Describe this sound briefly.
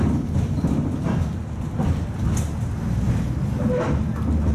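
Interior sound of a 71-619A tram running along its rails: a steady low rumble with a hum that shifts in pitch, and scattered clicks and knocks from the wheels on the track.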